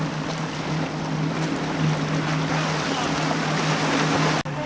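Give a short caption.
Outboard engines of a center-console fishing boat running at speed, a steady drone under the rush of water and wind.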